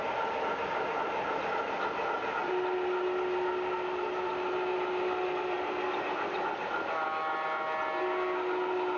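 Model steam locomotive's onboard sound system playing a steady steam-engine running sound with rolling noise from the wheels on the track. A steam whistle blows long blasts, a single held note from about two and a half seconds in and a chord of several notes at once from about six and a half seconds in.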